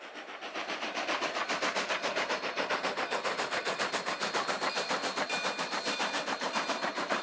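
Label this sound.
steam train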